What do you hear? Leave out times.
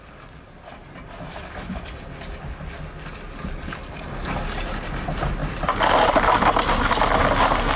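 A car with its wheel made of cola-filled plastic bottles wrapped in tape, rolling slowly in reverse over concrete. There is a low engine hum under crinkling and crackling of the plastic against the ground. The sound grows gradually.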